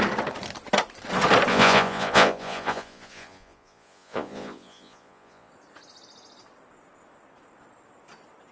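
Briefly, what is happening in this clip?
Stones being handled and shifted.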